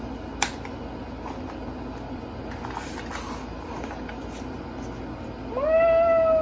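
A child voicing a cat's meow: one drawn-out meow, about a second long, rising and then falling in pitch, near the end. Before it there is a sharp click and the faint rustle of a book page being turned.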